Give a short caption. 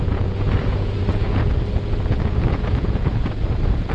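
Wind rushing over the microphone of a moving motorcycle, steady throughout, with the motorcycle's engine running underneath.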